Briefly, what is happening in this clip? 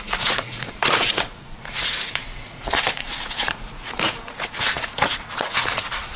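Stacks of plastic-bagged magazines rustling and crinkling as they are picked up and shuffled through by hand, with several sharp clicks and taps along the way.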